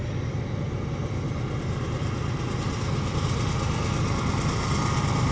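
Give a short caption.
CSX mixed freight train coming up and rolling past, a steady low rumble with wheel noise.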